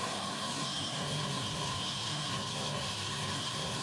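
186FA single-cylinder air-cooled diesel engine running steadily at an even speed.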